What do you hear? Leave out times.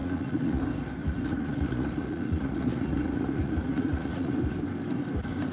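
Planetary dough mixer running steadily on slow speed, its dough hook turning flour and water into a sourdough dough in a steel bowl.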